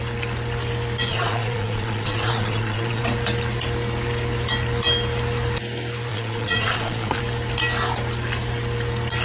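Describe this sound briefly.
A metal spatula scraping and clinking against a steel kadai as chicken pieces are stir-fried in thick masala, with frying sizzle: the kosha stage of a chicken curry.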